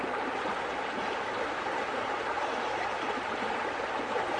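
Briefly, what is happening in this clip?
Steady rush of a flowing stream.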